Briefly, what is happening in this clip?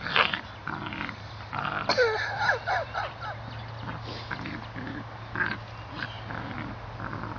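A six-week-old puppy and an adult white German shepherd play-fighting.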